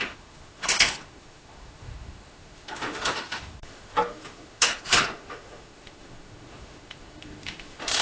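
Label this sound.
ratchet wrench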